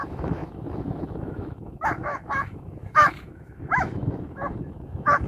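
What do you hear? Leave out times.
German Shepherd dogs barking, growling and yipping as they play-fight.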